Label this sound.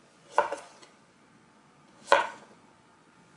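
knife chopping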